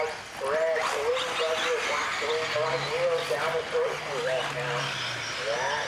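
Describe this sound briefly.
Electric 1/8-scale RC buggies racing on a dirt track, their motors whining and rising and falling in pitch with the throttle over a steady hiss of tyres and dirt. A race announcer's voice over the loudspeakers runs through it, muffled.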